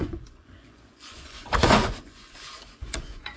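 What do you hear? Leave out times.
Sheet-metal blower housing and blower motor being handled by hand inside an air handler cabinet: irregular knocks, clanks and rattles in short bursts.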